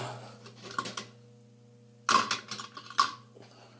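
Small metal hand tools being handled and set down on a workbench: a few sharp clicks and knocks. The loudest is a quick cluster a little past the middle, over a steady low electrical hum.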